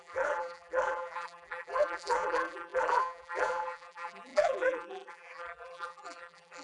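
Dogs barking repeatedly, about two barks a second, with a higher, wavering whine-like cry about four and a half seconds in.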